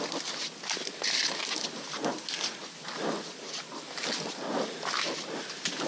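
Footsteps of hikers on a muddy, leaf-covered forest trail: an uneven tread with leaf-litter crunching underfoot and a few sharp snaps.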